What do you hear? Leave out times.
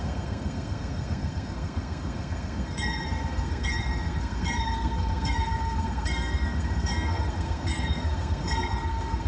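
Amtrak GE P42DC diesel locomotive approaching slowly, its engine rumble growing louder as it nears.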